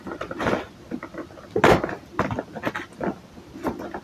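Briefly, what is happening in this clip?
Cardboard box being handled and picked at to get through its packing tape: scattered scratches, rustles and small clicks.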